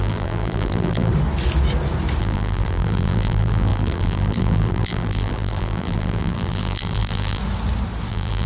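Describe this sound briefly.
Metal grill tongs clinking and scraping against a wire-mesh grill screen as vegetables are turned, heard as scattered sharp clicks over a low steady rumble.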